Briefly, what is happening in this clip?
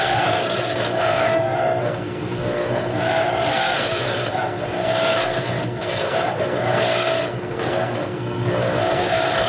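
Wood lathe spinning a pen blank while a hand-held turning tool cuts it, giving an uneven hissing cutting noise in strokes over the machine's steady hum.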